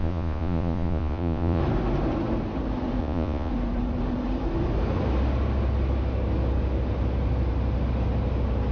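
Boat engine running under way, with a steady rushing noise over it. The engine's pitch shifts between about one and a half and four and a half seconds in, and a deeper drone grows stronger a little after halfway.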